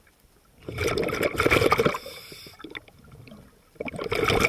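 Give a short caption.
Scuba diver breathing underwater.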